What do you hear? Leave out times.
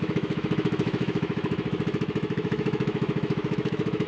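Small single-engine motor of a bangka outrigger fishing boat running steadily under way, a rapid even beat.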